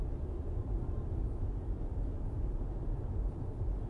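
Steady low rumble of tyre and wind noise heard inside a car's cabin as it cruises at about 66 mph on a motorway.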